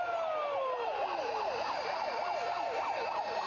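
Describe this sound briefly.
A siren sounding: many quick rising-and-falling sweeps over a steady high tone.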